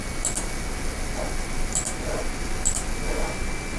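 Computer mouse button clicked three times, each a sharp little double tick, spaced about a second apart.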